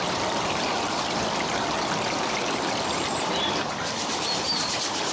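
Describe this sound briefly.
Shallow water running and trickling over rocks, a steady rushing splash.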